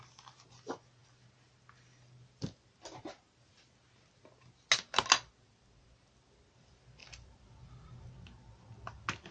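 Paper and a clear cellophane bag being handled on a tabletop: scattered light rustles and taps, with a sharper double crackle about four and a half seconds in. A faint steady low hum runs underneath.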